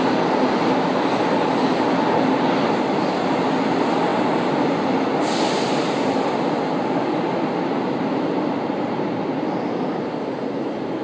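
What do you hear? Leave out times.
São Paulo Metro Line 1 train running into the platform and braking to a stop, with steady wheel and running noise that slowly fades as it slows.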